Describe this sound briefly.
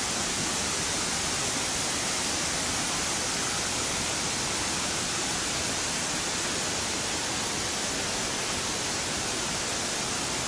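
Steady rush of a river's rapids and small waterfalls pouring over rock ledges, a constant even roar.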